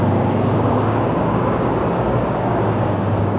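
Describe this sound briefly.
Steady road traffic noise.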